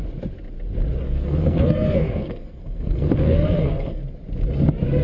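ZAZ Tavria engine revving hard in swells that rise and fall about three times, heard from inside the cabin: the car is stuck in mud and trying to pull free with a strap-on traction bracelet on only one drive wheel.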